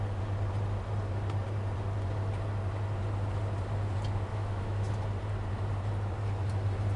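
Steady low hum of running refrigeration machinery, such as soft-serve and slush machines, with a few faint light clicks.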